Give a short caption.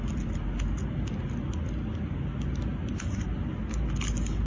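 Long acrylic nails clicking and tapping against each other as the fingers handle them: light, irregular clicks over a steady low rumble.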